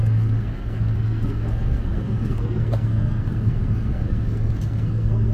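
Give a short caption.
City street ambience: a steady low drone of road traffic, with occasional faint clicks of footsteps on the pavement.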